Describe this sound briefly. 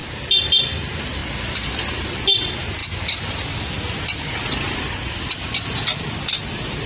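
Metal spatula scraping and clanking against a wok as greens are stir-fried, with scattered sharp clicks and a few brief ringing tones, over a steady rumble of street traffic.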